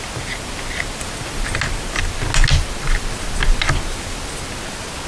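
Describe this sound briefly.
Scattered light clicks and taps of small plastic RC suspension parts, screws and bolts being handled and fitted during assembly of a GMADE BOM rear cantilever linkage.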